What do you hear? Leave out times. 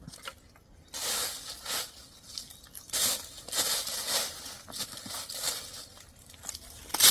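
Dry fallen leaves crunching and rustling underfoot, with dry sticks clattering as they are gathered by hand for firewood.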